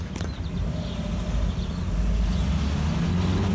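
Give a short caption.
A small engine running with a low hum.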